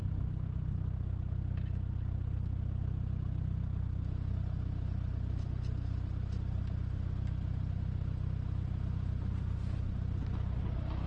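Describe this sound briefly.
Minneapolis Moline Jet Star 3 Super tractor engine idling steadily, with a few sharp metallic clanks as the sickle bar mower is levered up into its upright transport position.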